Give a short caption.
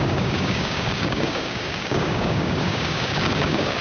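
Aerial fireworks display.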